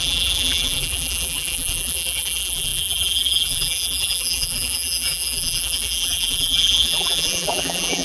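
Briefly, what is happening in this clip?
Trail-camera night ambience.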